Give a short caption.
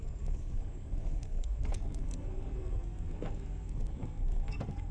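Opel Kadett E Caravan driving slowly on snow and ice, heard from inside the cabin: a steady low engine and road rumble whose pitch rises and falls several times, with scattered knocks and jangling rattles from the car's interior.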